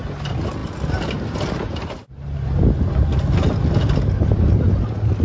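Vehicle running along a gravel dirt road: engine rumble with road and wind noise. It cuts out abruptly about two seconds in, then returns as a louder, steady low rumble.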